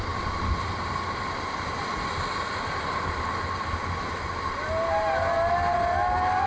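Whitewater rapids rushing and churning around an inflatable raft. About four and a half seconds in, several long wavering cries from people rise over the water for a couple of seconds.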